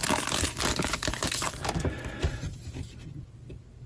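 Foil wrapper of a Donruss Optic basketball card pack being torn open and crinkled: a quick run of crackles that thins out about two seconds in.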